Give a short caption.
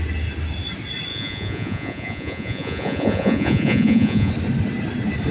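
Union Pacific double-stack container train rolling past: a steady rumble of wheels on rail, with thin high-pitched wheel squeals coming and going.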